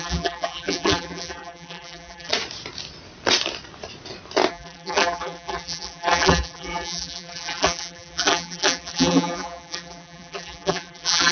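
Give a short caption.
Cardboard box being handled and opened by hand: irregular sharp clicks, scrapes and rustles of the lid and inner flaps.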